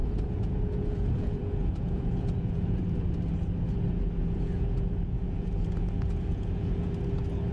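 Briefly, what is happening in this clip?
Airbus A320-211 with CFM56 engines landing and rolling out on a wet runway, heard inside the passenger cabin: a loud, steady rumble of engines and runway.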